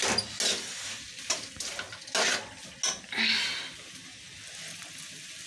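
A metal spoon knocking and scraping against a thin metal kadhai while stirring, about six sharp clacks over the first three seconds. Then comes a short hiss, and after that only a faint steady hiss.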